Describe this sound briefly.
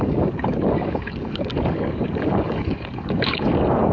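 Choppy water rushing and slapping along a Vajda Supersonic K1 racing kayak's hull as it is paddled, with the paddle blades splashing on each stroke and wind buffeting the microphone.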